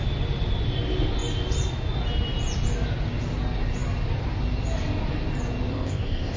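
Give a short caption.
A small bird chirping again and again.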